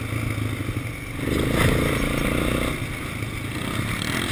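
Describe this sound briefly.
Quad bike engine revving up and down over and over as the throttle is opened and eased, with brief knocks and rattles from the bike bouncing over a rough dirt track.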